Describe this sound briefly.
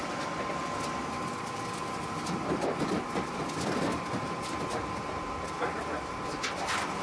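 Steady hum with a thin high tone running through it, broken by a few sharp knocks.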